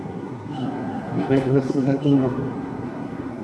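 A person speaking briefly over a steady background hum.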